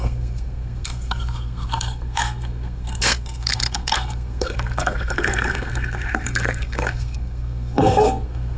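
Glass clinking and a drink being poured into a glass, a series of light taps and then a stretch of pouring. Near the end comes a single loud knock.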